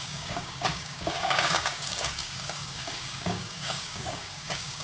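Metal ladle stirring minced meat and onion in a stainless steel pot, scraping and clicking irregularly against the pot, with the meat sizzling lightly as it fries.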